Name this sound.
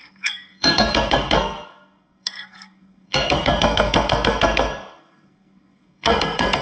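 spoon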